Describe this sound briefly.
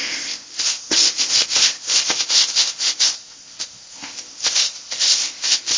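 Silicone pastry brush spreading oil over a dry, uncooked papadum.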